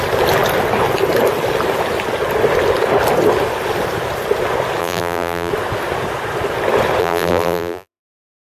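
Small sea waves lapping and splashing at the shoreline, a steady wash with a few sharper splashes. The sound cuts off abruptly near the end.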